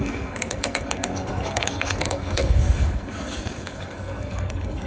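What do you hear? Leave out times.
Cats crunching dry kibble close up.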